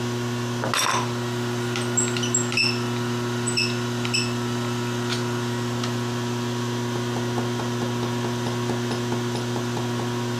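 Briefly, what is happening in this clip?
Steady shop hum with a few sharp metal-on-metal taps.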